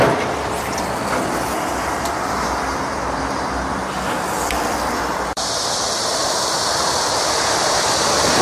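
Steady traffic noise from a nearby road, with a truck passing. A brief loud sound falls in pitch just after the start, and a sharp click comes about halfway through. About two-thirds of the way in, the noise changes to a steadier, brighter hiss.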